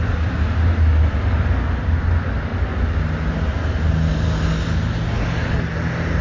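Motor vehicle noise: a low engine hum with road noise, joined by a steadier engine tone from a little under halfway through.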